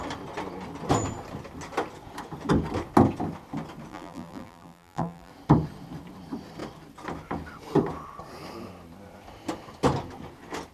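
Irregular clicks, knocks and clunks of hands working on metal parts around a pickup's fuel tank and filler neck, a dozen or so sharp knocks spread unevenly through it.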